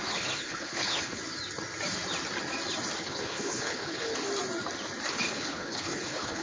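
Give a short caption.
A cow being milked by hand into a steel bucket, the milk squirting into the pail in short repeated strokes.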